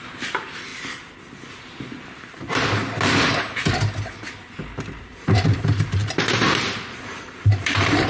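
Steel transmission gear shafts and parts clanking and knocking as they are handled and set down on a workbench. A group of clanks comes about two and a half seconds in, a busier run of knocks around six to seven seconds, and one more near the end.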